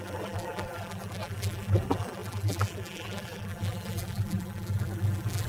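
A car windscreen-wiper motor turning a bicycle wheel that carries moving nativity figures, humming steadily, with a few light knocks scattered through. The mechanism is not yet running smoothly: something is catching somewhere.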